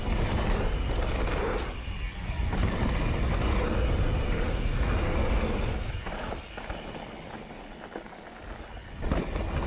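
Propain Tyee mountain bike ridden fast over dirt: tyres rolling, frame and chain rattling, and wind buffeting the camera microphone. The noise drops for about three seconds as the bike goes over the jump, then a sudden loud thud comes with the landing near the end.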